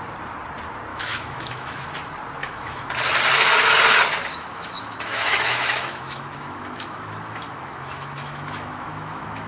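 Small electric motor and gears of a radio-controlled toy boat fitted with styrofoam-ball wheels, whirring steadily as its wheels struggle for grip at the edge of the water. Two louder rushes of noise come about two and a half and five seconds in.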